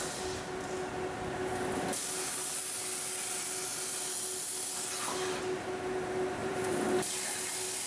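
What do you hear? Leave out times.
Koike Aronson CNC plasma cutter cutting holes in steel plate: a loud, steady hiss of the plasma arc and air over a constant hum.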